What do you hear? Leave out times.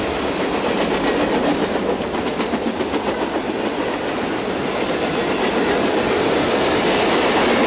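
Freight cars of a mixed train (boxcars, tank cars and covered hoppers) rolling past close by: a steady, loud rumble of steel wheels on the rails with rapid clickety-clack as the wheels cross rail joints.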